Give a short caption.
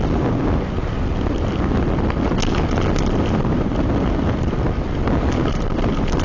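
Heavy wind buffeting on a Xiaomi Yi 2K action camera's microphone while riding along a road, with a vehicle running underneath.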